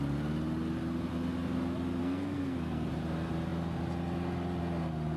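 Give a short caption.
Engine of a Suzuki SJ-type trial off-roader running at low revs as it crawls through mud, its pitch sagging and recovering several times as the throttle and load change.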